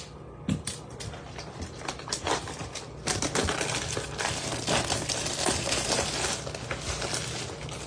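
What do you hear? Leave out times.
Plastic shrink wrap being torn and crumpled off a trading-card hobby box, with the cardboard box and card packs handled.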